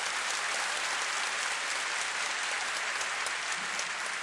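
Lecture audience applauding: a steady mass of hand claps, easing slightly near the end.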